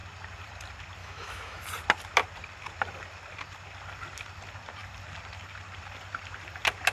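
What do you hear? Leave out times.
Mukbang eating sounds: chewing, and chopsticks and a spoon clicking against plastic takeout trays in scattered sharp taps, over a steady low background hum.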